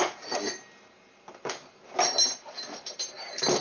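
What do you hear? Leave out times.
Steel parts of a Type 56 SKS rifle clicking and clinking as the receiver cover and bolt are taken off during field stripping: a run of sharp metallic clicks and knocks.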